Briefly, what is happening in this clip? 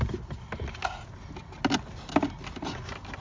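Wiring harness and plastic connectors being handled and fed up into the truck's shifter housing: irregular clicks, rattles and light knocks of plastic.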